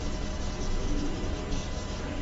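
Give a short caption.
Marker pen drawing on a whiteboard.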